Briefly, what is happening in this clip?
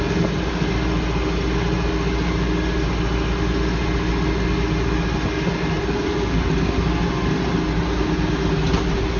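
Branson 4520C tractor's diesel engine running steadily under load with the PTO mower engaged, heard from the operator's seat.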